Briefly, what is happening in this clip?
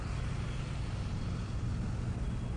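Idling truck engine: a steady low drone.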